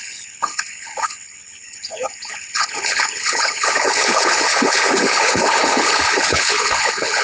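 Feet splashing fast through a shallow stream as two people run through ankle-deep water: a quick run of splashes that starts about two and a half seconds in and stops just before the end.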